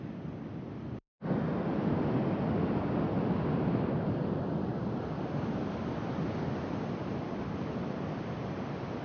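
Caspian Sea surf washing onto a sandy beach, a steady rushing noise mixed with wind on the microphone. It cuts out for a moment about a second in and comes back louder.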